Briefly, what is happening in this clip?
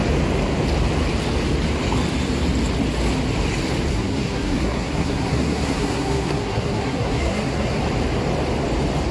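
Sea waves washing and breaking against granite boulders at the shoreline, a steady rush without let-up, with wind rumbling on the microphone.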